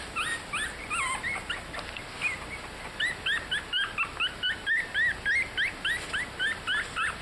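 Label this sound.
puppy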